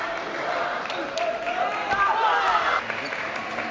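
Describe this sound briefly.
Table tennis rallies: the ball clicks sharply off bats and table over the steady voices of a hall crowd.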